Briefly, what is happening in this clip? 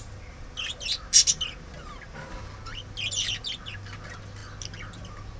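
Budgerigars chirping and chattering in quick runs of short, sharp, high chirps.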